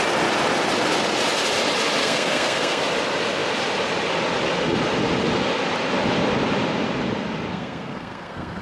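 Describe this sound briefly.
Twin-engine wide-body jet airliner, landing gear down, passing low overhead on landing approach.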